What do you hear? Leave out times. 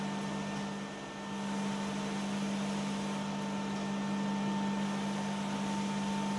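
Biesse Stream B1 edge-banding machine running.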